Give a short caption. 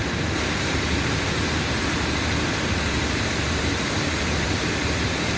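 Steady low drone of a diesel train's engines idling while the train stands at the platform, with a constant hum and no change in pace.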